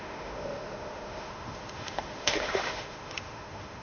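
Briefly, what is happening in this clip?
Handling noises from pole-fishing tackle as a small fish is landed and unhooked.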